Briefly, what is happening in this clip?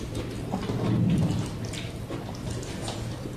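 Close-up eating sounds: chewing, and small wet clicks and squishes of fingers mixing rice and chicken curry on metal plates, over a steady low hum.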